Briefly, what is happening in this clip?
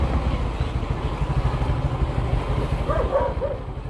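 Engine and road noise of the vehicle carrying the camera, running steadily with a low, even pulsing.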